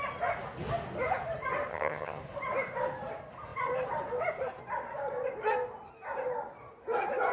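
A dog barking and yipping in a rapid run of short calls, with a brief lull past the middle.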